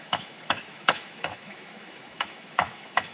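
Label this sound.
knocks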